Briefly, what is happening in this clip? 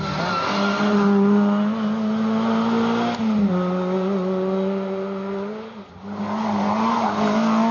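Peugeot 106 rally cars' four-cylinder engines driven hard, revving up and dropping again and again through gear changes and lifts as one car after another passes.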